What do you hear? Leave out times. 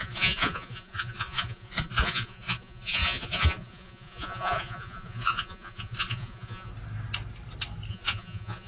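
Irregular small clicks and taps of clock parts being handled and fitted during reassembly.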